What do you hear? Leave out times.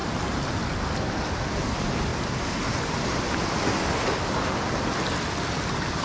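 Rough sea surf washing steadily over shoreline rocks, with wind rumbling on the microphone.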